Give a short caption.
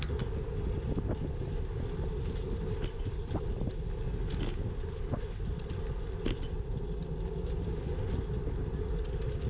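Steady low rumble of wind and road noise on a bike-mounted camera while riding, with scattered small clicks and rattles.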